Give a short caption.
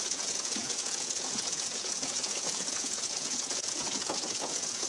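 Steady hiss of a pole-and-line tuna boat's water sprayers jetting water onto the sea surface, with a dense, churning murmur lower down.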